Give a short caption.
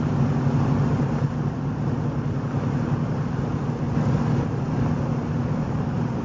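Avro Lancaster's four Merlin V12 piston engines running steadily at low power on the ground, propellers turning, a deep even engine hum with no change in pitch.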